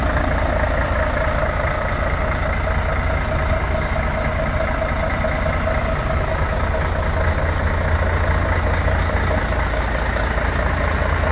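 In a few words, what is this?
truck engine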